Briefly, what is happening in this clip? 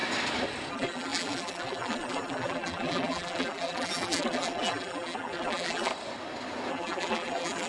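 Train riding along the track, heard on board: a steady rolling rattle of wheels on rail, broken by many irregular clicks and knocks.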